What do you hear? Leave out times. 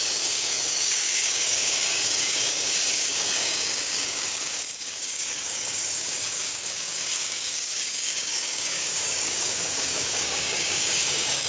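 Double-stack intermodal container cars rolling past at close range: a steady rush of steel wheels on rail, with thin, high wheel squeals that waver in pitch.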